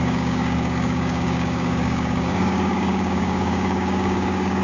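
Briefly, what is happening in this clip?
Truck engines held at high revs under full load as a big Ford mega truck and a Dodge pickup pull against each other, their pitch stepping up and down several times.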